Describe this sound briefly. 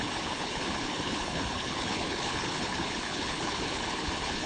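Water of a small rocky creek rushing over boulders and through riffles, a steady wash.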